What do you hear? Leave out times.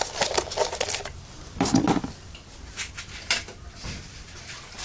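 Painting supplies being handled beside the paint tile: a scatter of light clicks, taps and crinkles.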